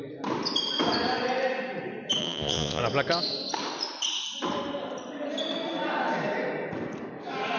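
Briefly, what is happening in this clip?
A frontón pelota de lona ball being struck by hand and smacking against the court's front wall and concrete floor over and over in a running rally, echoing in a large hall.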